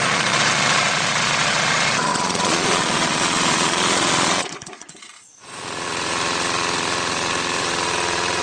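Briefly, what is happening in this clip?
Scattered light clicks and knocks from hand work on a lawnmower.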